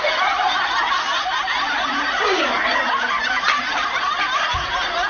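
Many people laughing and chuckling without a break, a dense wash of laughter that drops away near the end.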